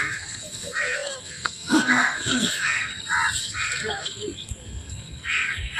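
Crows cawing: a run of short caws, one after another, with a brief pause about two-thirds of the way through before they start again.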